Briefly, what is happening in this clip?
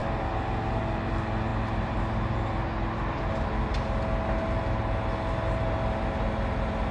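Fire truck engine running steadily to power the hydraulics of its 22 m aerial platform as the boom is moved.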